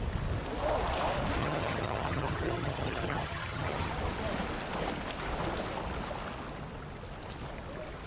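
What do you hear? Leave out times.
Small waves washing over a low rock shelf at the water's edge, swelling and easing in irregular surges, with wind buffeting the microphone.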